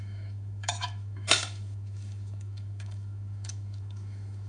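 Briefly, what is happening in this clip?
Metal spoon clicking and scraping against a glass baking dish and tortilla chips as a chopped vegetable topping is spread.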